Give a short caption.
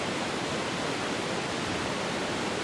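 Waterfall: a steady rush of falling and splashing water, even throughout with no breaks or changes.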